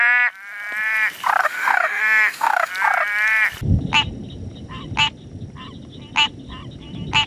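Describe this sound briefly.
A run of different frogs and toads calling, one after another. First a green tree frog gives quick repeated calls that bend in pitch.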